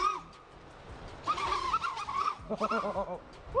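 People crying out and laughing in short, high-pitched bursts while a small FPV quadcopter flies erratically, its motors buzzing faintly underneath.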